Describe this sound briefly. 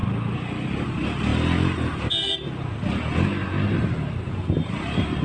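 KTM Duke 200 single-cylinder engine running at low speed in slow street traffic.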